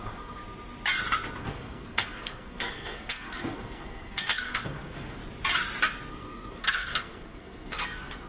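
Steel spatula scraping and clanking against a large wok as a heap of shredded cabbage and carrot is tossed and mixed, with a stroke about once a second, sometimes two in quick succession.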